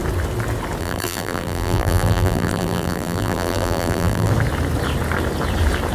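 Coconut-milk vegetable soup bubbling at the boil in a large metal wok while a metal ladle stirs it, with one sharp clink of the ladle against the wok about a second in and a few lighter scrapes.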